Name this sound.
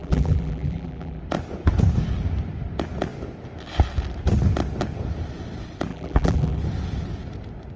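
fireworks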